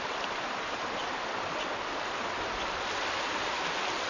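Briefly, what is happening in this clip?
A shallow creek rushing over rocks in a riffle: a steady, loud wash of moving water close to the microphone.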